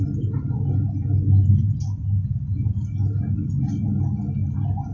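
Tofu slabs frying in hot oil in a wok: a steady low bubbling with scattered small crackles and pops.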